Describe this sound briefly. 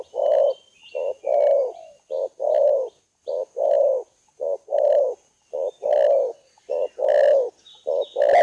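Spotted dove cooing.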